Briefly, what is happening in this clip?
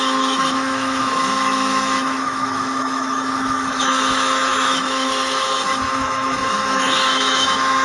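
A router motor running steadily with a whine.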